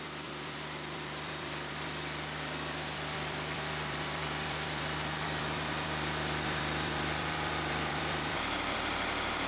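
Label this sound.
sawmill engine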